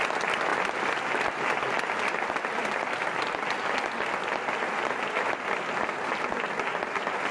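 Large audience applauding steadily, many hands clapping in a dense, even wash.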